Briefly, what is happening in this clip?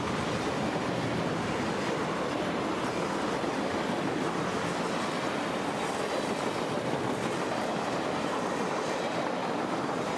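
Passenger railcars passing close by at speed: steady loud rolling noise of steel wheels on the rails.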